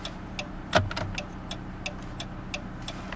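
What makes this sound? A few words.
turn signal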